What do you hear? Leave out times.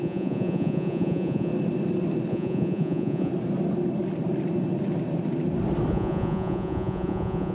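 Outdoor airport-apron ambience: a steady low hum, with voices mixed in and with breaks where the shots change.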